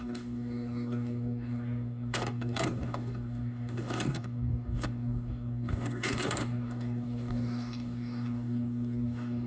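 VHS cassette pushed into a Panasonic VCR: a few clicks and clunks from about two seconds in to just past six seconds as the deck takes the tape and loads it. A steady low electrical hum runs underneath.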